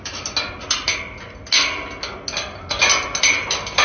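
Metallic clinks and rattles at a metal gate, as a key and lock are worked: about a dozen sharp, irregular clinks, each with a short ring.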